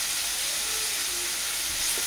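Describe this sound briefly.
Sliced tomato, onion and pepper sizzling steadily in hot frying oil in a pan.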